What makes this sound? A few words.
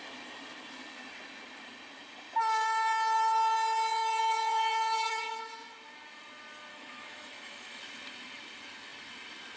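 train horn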